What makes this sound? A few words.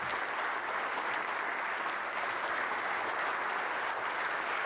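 applause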